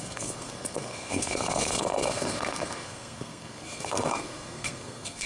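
Shelled nut pieces rattling and clinking against a stainless steel bowl as a hand stirs and scoops them, in two bursts: a longer one about a second in and a short one about four seconds in.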